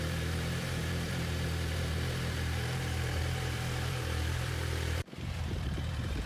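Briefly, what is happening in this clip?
2017 Suzuki GSX-R1000's inline-four engine idling steadily.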